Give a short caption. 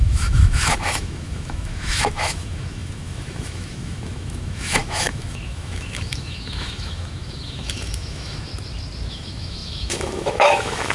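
A kitchen knife slicing tomatoes.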